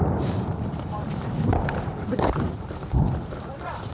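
Hurried footsteps through tall grass and brush with rustling vegetation and handling noise. There are a few heavier thumps, about one and a half seconds in, two and a half seconds in, and near three seconds.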